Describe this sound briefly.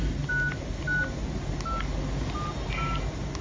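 Nokia 6300 keypad tones: about nine short, faint beeps at an uneven pace, each with a light key click, as a service code is typed on the phone's keypad.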